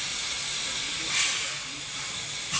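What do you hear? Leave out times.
Narrow-gauge steam locomotive hissing steadily as it moves slowly with its cylinder drain cocks open, steam blowing out at the front.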